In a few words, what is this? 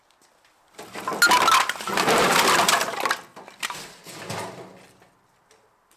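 firewood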